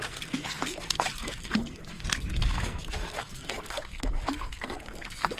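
Trout stream water gurgling and splashing: a dense run of small bubbling drips and splashes, with a few low rumbles along the way.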